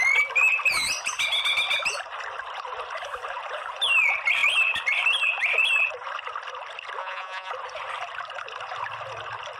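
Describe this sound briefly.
Orange-headed thrush singing in five separate bouts of quick, varied high whistled phrases, over a steady background of running, trickling water.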